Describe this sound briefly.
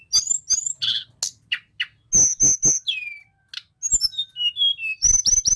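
Male hill blue flycatcher (tledekan gunung / sulingan) singing: loud, high, clear whistled phrases of quick sliding notes, given in bursts with short pauses, with sharp clicks between some phrases.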